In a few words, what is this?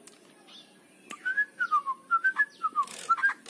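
bulbul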